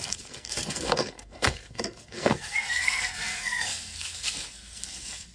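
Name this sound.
rooster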